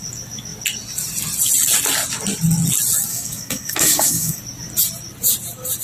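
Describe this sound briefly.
Felt-tip sketch pen scratching on paper in many quick, short strokes as hair lines are shaded in.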